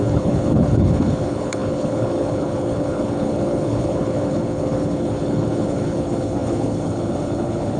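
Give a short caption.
Steady mechanical drone holding a couple of constant low tones throughout.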